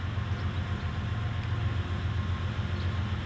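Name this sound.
freight train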